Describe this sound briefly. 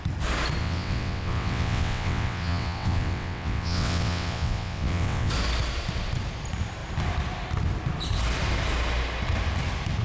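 Basketballs bouncing on a wooden gym floor during a dribbling drill, a quick run of repeated thuds.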